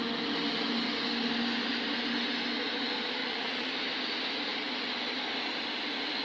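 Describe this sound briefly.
Passenger train hauled by an EU07 electric locomotive passing close by at speed.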